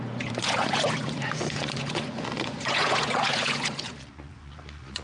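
Water splashing and trickling at the side of a kayak, in two short rushes, over the steady hum of the kayak's electric trolling motor.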